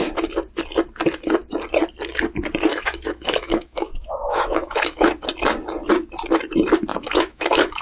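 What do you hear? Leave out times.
Close-miked chewing, with wet clicks and crunches.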